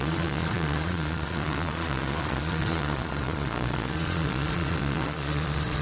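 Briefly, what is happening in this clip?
Snowmobile engine running steadily at cruising speed, its pitch holding nearly even, with wind noise on the microphone.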